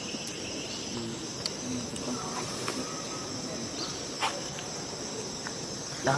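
Steady, high-pitched chorus of forest insects. Near the end comes a short pitched call, the loudest moment.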